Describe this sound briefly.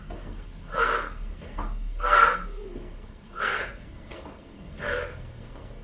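A woman's forceful exhalations, one short breath pushed out with each repetition of a standing knee-to-hand torso twist.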